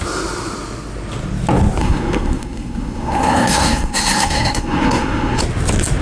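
Pocket knife cutting and scraping at the top flap of a small cardboard box to open it. There is a sharp click about one and a half seconds in, a short scraping stretch in the middle and a few quick clicks near the end.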